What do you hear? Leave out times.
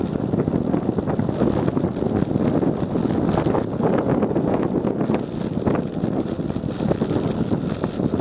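Steady rush of wind buffeting the microphone of a camera mounted on a bicycle speeding downhill, with occasional brief knocks.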